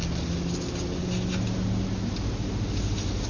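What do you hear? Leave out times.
A faint, steady low hum inside a car's cabin, with occasional small clicks and rustles of handling.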